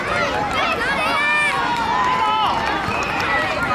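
Many small children shouting and chattering at once, with adults' voices among them. One child's high call stands out about one and a half seconds in.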